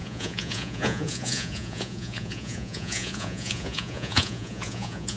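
People chewing and biting into crispy fried chicken, with faint, irregular small crunches and clicks throughout.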